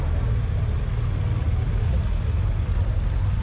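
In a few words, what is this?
police siren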